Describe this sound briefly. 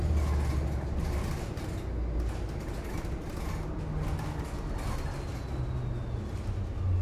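2018 New Flyer XDE40 hybrid-electric bus, with a Cummins B6.7 diesel and BAE HybriDrive electric drive, heard from on board: a steady low drivetrain rumble.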